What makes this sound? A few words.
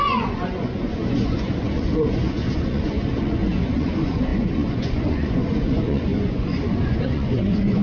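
voices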